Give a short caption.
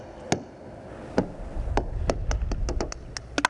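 Ping-pong balls bouncing on a plywood ramp and concrete floor.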